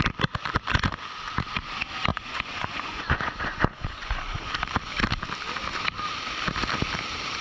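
Rushing water from a monsoon stream or waterfall, with many irregular sharp clicks and knocks over it.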